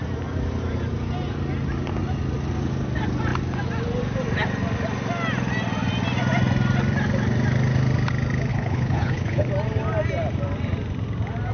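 Indistinct voices of several people talking over the steady low hum of an engine running, which swells a little around the middle.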